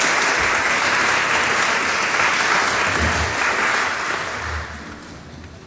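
Audience applauding in a concert hall, the clapping dying away about four and a half seconds in.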